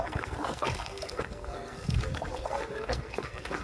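Small water sounds around a floating paddleboard: gentle lapping and light knocks over a low rumble, with faint distant voices.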